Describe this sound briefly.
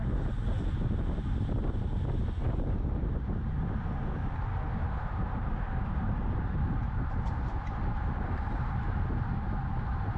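Heavy wind noise on the microphone of a camera on a racing bicycle moving at speed.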